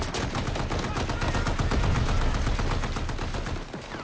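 Heavy automatic gunfire: a dense stream of rapid, overlapping shots with no break, loudest about two seconds in and easing a little near the end.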